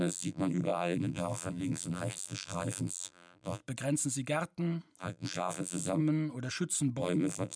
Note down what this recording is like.
Produktion: Deutschlandradio Kultur/Norddeutscher Rundfunk 2009